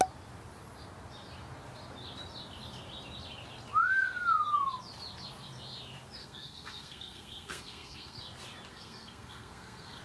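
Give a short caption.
Small birds chirping in the background over a steady low hum.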